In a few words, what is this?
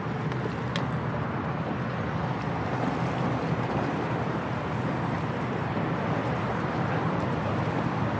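ambient noise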